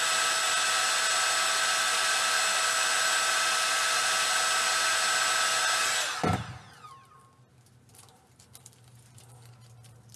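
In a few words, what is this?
heat gun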